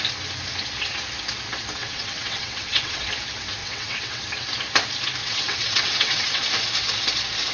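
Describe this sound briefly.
Chopped peppers frying in oil in a pan.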